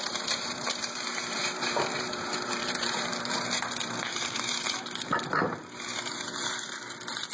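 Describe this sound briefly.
Small plastic toy dishes and kitchen pieces knocking and clicking as a child handles them.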